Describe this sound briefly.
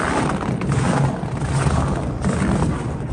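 Footsteps on a snow-covered walkway, with a steady low rumble underneath.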